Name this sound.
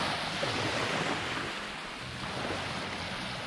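ocean waves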